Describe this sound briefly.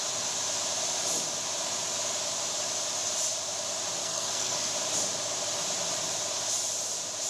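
Compressed-air spray gun hissing steadily as it sprays lacquer onto a wooden door, over a steady machine hum.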